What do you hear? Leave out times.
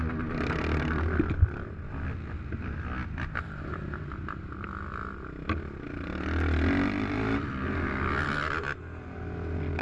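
450 production-class racing quad's single-cylinder four-stroke engine revving up and down under hard throttle as it is ridden around a dirt motocross track, heard from the onboard camera, with a few sharp knocks along the way.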